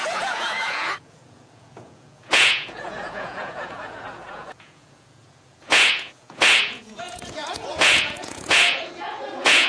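Six loud, sharp slap cracks: one about two and a half seconds in, then five in quick succession from about six seconds on, with men's voices shouting between them in a scuffle. The first second is a studio audience laughing and clapping.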